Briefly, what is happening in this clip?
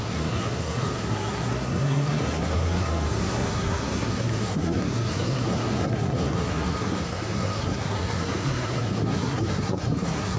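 Motorcycle engine running at low speed in slow, heavy traffic, its pitch rising and falling as the rider eases on and off the throttle, over steady road and traffic noise.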